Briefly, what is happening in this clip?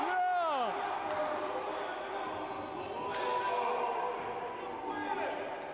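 A basketball bouncing on an indoor court, with sharp knocks and people's voices in a large gym.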